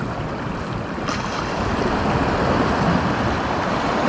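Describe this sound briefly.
Steady outdoor rush of wind and sea surf, with wind noise on the microphone.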